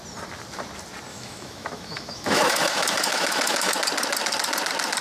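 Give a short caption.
Rubber-band full-auto pencil slingshot firing in rapid bursts.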